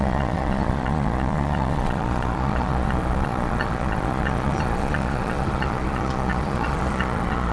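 A car's turn-signal indicator clicking in an even, steady rhythm inside the cabin, over the low hum of the idling engine.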